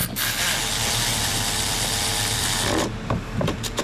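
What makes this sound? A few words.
electric ratchet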